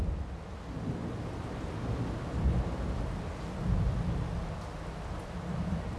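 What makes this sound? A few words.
thunder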